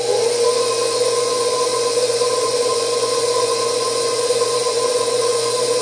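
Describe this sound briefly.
Bowl-lift stand mixer switched on and beating cocoa powder into cupcake batter.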